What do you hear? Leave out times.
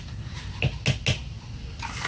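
A thin stick scraping thick acrylic paint out of a plastic cup, faint scrapes and clicks.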